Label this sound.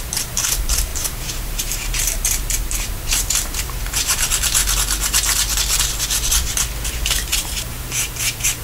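brush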